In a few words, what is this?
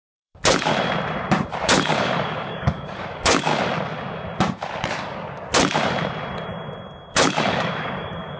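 rifle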